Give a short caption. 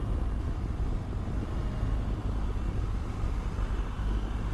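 BMW R 1250 GS boxer-twin engine pulling hard at highway speed under heavy wind rumble, heard from the rider's seat.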